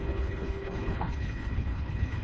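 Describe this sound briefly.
Double-stack intermodal freight cars rolling past with a steady low rumble of wheels on rail. Over this, a train horn sounds two long blasts.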